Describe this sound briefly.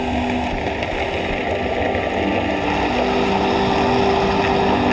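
Steady underwater noise picked up by a dive camera: a low rumble and hiss in open water, with a few faint held tones running underneath.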